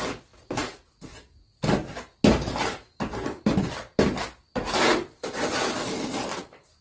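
Steel trowel scraping wet mortar and stone while stones are laid in a mortar-bedded wall, in a string of rough scrapes each under a second, with a longer one near the end.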